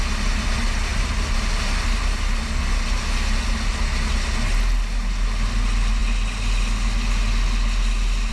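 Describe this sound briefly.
Light aircraft's propeller engine droning steadily in flight, with heavy wind rush over the microphone.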